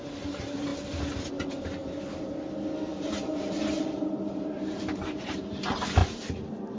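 Scraping and scuffing against rock as someone crawls through a tight cave passage, with small knocks and one sharp knock about six seconds in. A low steady hum of tones lies underneath.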